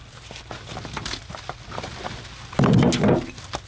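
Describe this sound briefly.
Old bricks being dropped into a wheelbarrow already loaded with bricks.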